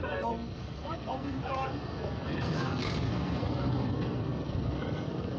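Indistinct background voices over a steady low rumble, with one short, loud burst of noise about three seconds in.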